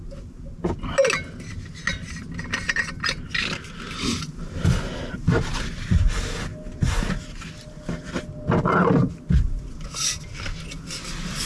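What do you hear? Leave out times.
Objects being handled and set down.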